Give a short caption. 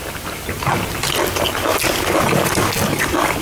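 Several people eating a meal.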